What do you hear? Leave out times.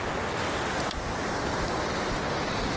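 Steady rush of surf and wind on an open beach.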